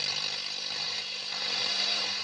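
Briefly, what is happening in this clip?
FM static hiss from a Sony CF-570S radio cassette recorder as its dial is tuned across the band, with a low steady hum underneath. No station is coming in, as the stations are off the air.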